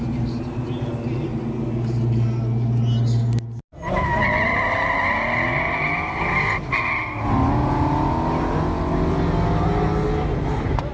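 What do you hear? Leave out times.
A turbocharged Honda Prelude engine idling steadily.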